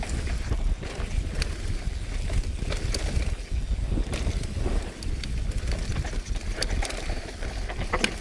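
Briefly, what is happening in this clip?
Mountain bike descending a dirt trail at speed: steady wind rumble on the bike-mounted microphone, tyres running over dirt, and frequent clacks and rattles from the bike as it goes over bumps.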